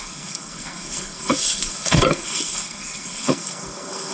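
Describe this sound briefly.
A log chain and its hook clanking and rattling as they are handled on a log sleigh: a handful of sharp metal knocks.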